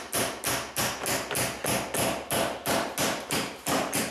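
A hammer tapping a stiff putty knife, steady strikes about three a second, driving the blade under the rim of a cast iron kitchen sink to break its putty seal and loosen it from the countertop.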